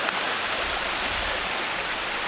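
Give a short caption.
Shallow, rocky burn with water running over and between stones, making a steady rushing, rippling sound.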